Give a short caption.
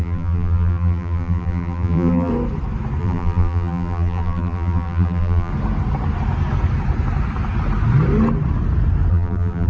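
Chevrolet Camaro SS's LT1 V8, fitted with headers and an intake, accelerating hard through the gears, heard from inside the cabin. Its note rises again and again, each sweep cut off by a shift.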